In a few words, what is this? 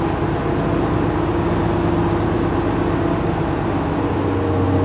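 machine motor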